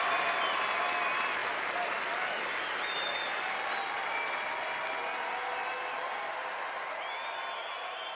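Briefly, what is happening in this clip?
Large concert audience applauding.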